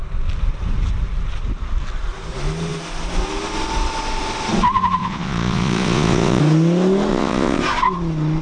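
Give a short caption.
1999 Volvo C70's 2-litre turbocharged five-cylinder engine pulling hard at full throttle. It revs up through the gears.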